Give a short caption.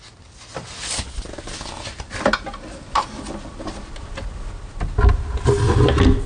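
Clicks, knocks and crackle from a record player's tonearm and stylus being lowered onto a record, building up in loudness.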